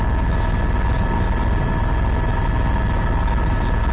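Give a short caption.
Helicopter in flight heard from inside the cabin: loud, steady engine and rotor noise with a constant high whine over it.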